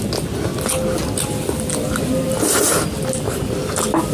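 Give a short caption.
Close-up eating sounds of a person chewing rice and curry eaten by hand: wet chewing and lip-smacking with many short, sharp clicks.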